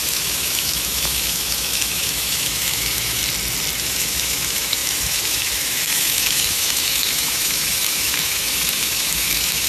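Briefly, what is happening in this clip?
Chicken breast pieces frying in hot avocado oil in a non-stick pan: a steady sizzle with many small pops and crackles as the pieces are stirred.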